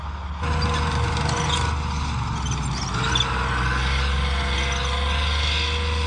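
Chieftain main battle tank on the move: its Leyland L60 multi-fuel two-stroke engine running and its tracks clattering, with a few thin whining tones over it. It gets louder about a second in.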